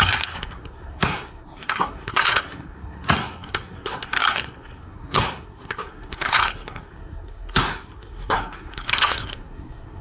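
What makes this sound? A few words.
toy dart blaster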